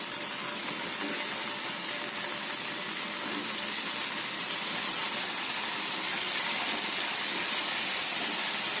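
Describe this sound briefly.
Butter melting in hot oil in a nonstick frying pan, sizzling with scattered crackles and pops.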